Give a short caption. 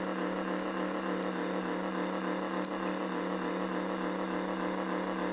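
Simulated car engine idling, played by an Arduino-built RC sound kit through a small speaker on a 3 W amplifier. A steady, even engine hum with no change in pitch.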